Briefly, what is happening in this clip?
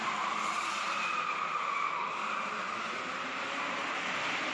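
Car tyres squealing in long skids, with the engine revving, as a car slides through drifts on pavement.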